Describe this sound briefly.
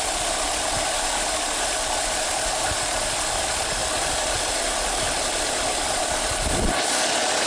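Self-excited induction generator rig, a Siemens Champion 8-pole 750 W induction motor, running steadily: a constant mechanical whir over a hiss.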